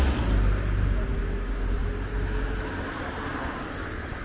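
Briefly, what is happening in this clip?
Street traffic: a motor vehicle passing close by.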